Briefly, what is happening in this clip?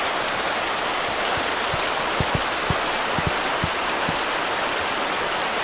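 River water running over stones: a steady rushing, with a few soft low knocks scattered through it.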